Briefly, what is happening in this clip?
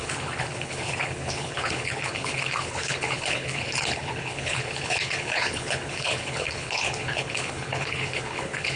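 A dog chewing a whole trout: irregular wet smacking, crunching and licking clicks throughout, over a steady low hum.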